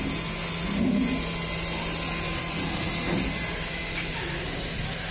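Small electric motors of a toy RC helicopter whining steadily at a high pitch under a low hum, with a soft thump about half a second in.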